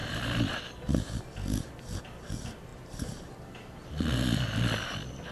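Mixed-breed dog snoring in its sleep: a few short rough snores in the first couple of seconds, a quieter stretch, then one longer, louder snore about four seconds in.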